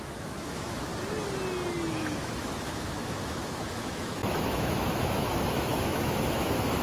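Fast mountain river rapids: a steady rush of whitewater, stepping up in loudness about four seconds in.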